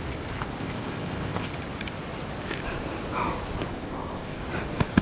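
Insects trilling steadily at a high pitch, with scattered light crunches and clicks: footsteps on dry grass and a cloth bag being handled.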